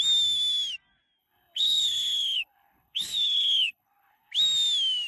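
Four loud, high whistles, each just under a second long. Each holds a steady pitch and drops away at the end.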